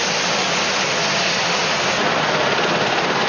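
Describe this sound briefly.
Marine One, a Sikorsky VH-3 Sea King, running on the ground with its main rotor turning: a loud, steady turbine-and-rotor rush.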